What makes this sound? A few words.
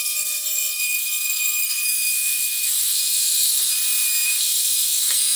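trim router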